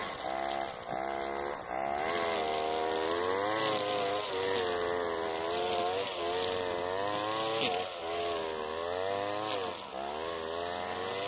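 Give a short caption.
Alpina Star 55DP two-stroke brushcutter running hard, its engine pitch rising and falling again and again as the cutting head bites into dry weeds and dirt.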